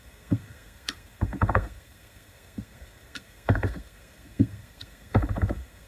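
Clear acrylic stamp block with a photopolymer stamp tapped onto an ink pad and pressed onto cardstock on a tabletop: short clusters of quick light taps and single knocks, about one every second.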